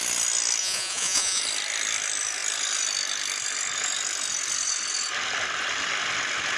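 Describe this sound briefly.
Pedal-powered grinding wheel sharpening a steel blade: a steady gritty grinding hiss as the blade is pressed against the spinning stone.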